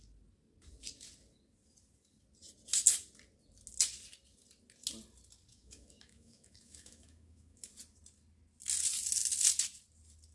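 Bamboo shoot sheaths being peeled and torn off by hand: a few short, sharp tearing rasps, then a longer tear lasting about a second near the end.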